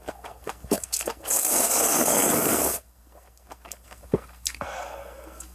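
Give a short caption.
Close-miked chewing and crunching of kimchi with wet mouth clicks, broken by three loud slurps of thin wheat noodles in broth.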